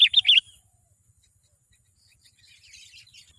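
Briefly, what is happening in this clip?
Sooty-headed bulbul calling.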